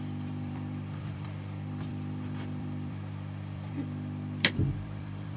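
Steady low electrical hum with a few faint ticks. A single sharp click comes about four and a half seconds in, and the hum cuts off abruptly about a second later.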